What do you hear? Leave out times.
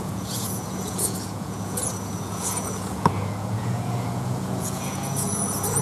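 Small electric RC crawler truck driving slowly over rocks and through grass: a thin, high motor-and-gear whine that starts and stops with the throttle, with tyres rustling and scraping on stones and grass stalks.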